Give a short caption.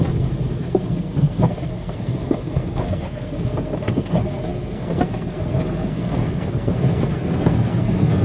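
Car wash water spray drumming on a car.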